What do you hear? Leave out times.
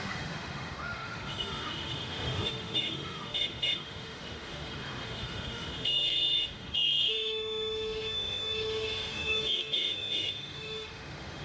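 Horns honking repeatedly over the running engines of passing farm tractors.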